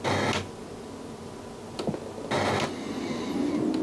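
Two short bursts of FM radio hiss from the Sony STR-AV270 receiver as its auto-tuning scans up the band between stations, with faint clicks and a quiet gap between them.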